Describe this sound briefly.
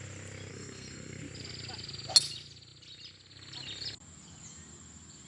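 Golf driver striking a ball off the tee.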